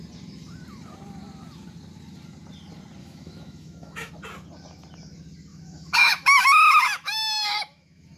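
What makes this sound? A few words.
rooster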